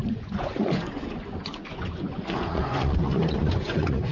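Wind rumbling unevenly on the microphone aboard a small boat at sea, strongest about three seconds in, with a few light knocks.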